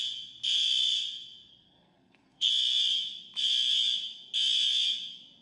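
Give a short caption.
System Sensor SpectrAlert Advance fire alarm horns sounding the temporal-3 pattern, the standard evacuation signal: three short high-pitched blasts, a pause.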